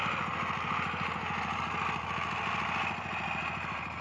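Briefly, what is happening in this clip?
Power tiller (two-wheel tractor) engine running steadily as it ploughs the soil.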